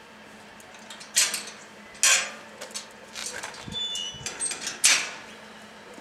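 Wrought-iron garden gate being opened and shut: three loud metallic clanks of the gate and its latch, with lighter rattles between them and a short high squeak about three and a half seconds in.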